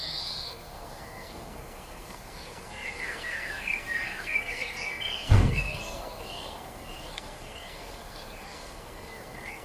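Garden birds singing, with a run of chirping and warbling calls in the middle, over a steady outdoor background. A single sharp thump cuts in about five and a half seconds in, and a short hissing burst comes right at the start.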